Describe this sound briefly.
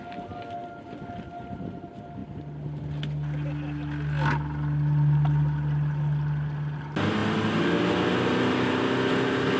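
Boat engines running as inflatable assault boats get under way and move across the water, with wind on the microphone.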